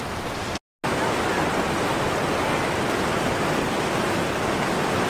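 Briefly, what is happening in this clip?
Fast river water rushing over rapids and a low weir: a steady, even hiss, broken by three brief dropouts where clips are joined.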